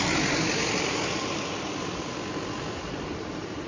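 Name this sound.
vehicle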